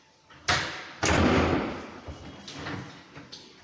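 Overhead kitchen wall-cabinet doors being swung and knocked shut: a sharp knock just after half a second, a louder bang a moment later, then a few lighter knocks and taps toward the end.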